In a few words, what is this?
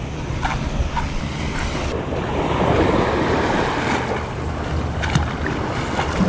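sea waves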